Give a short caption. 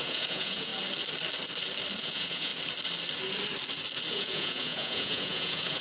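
Electric arc welding in progress: a steady, unbroken hiss from the arc.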